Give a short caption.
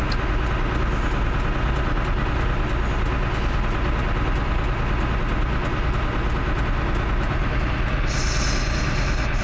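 Heavy truck engine running steadily as trucks crawl through deep mud on a rutted road.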